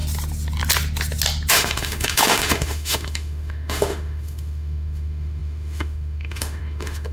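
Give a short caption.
A Star Wars: Unlimited booster pack wrapper being torn open by hand.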